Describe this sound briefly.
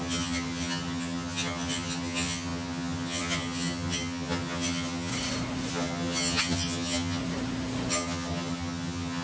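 Scarlet macaw climbing down the outside of its cage.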